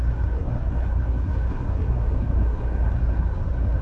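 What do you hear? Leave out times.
Semi truck's diesel engine running steadily while driving, with road and tyre noise: a constant low rumble with steady engine tones over it.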